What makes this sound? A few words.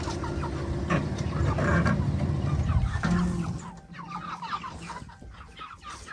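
chicken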